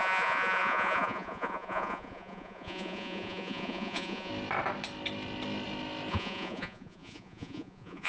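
Keurig single-cup coffee maker finishing a brew with a loud hissing sputter, then a quieter steady hum for a few seconds. Sharp clinks and clicks follow as the ceramic mug is set down and the plastic flip cap of a creamer bottle is snapped open.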